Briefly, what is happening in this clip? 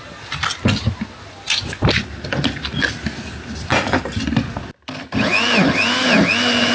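Electric blender blending African basil leaves: a few sharp knocks and clicks.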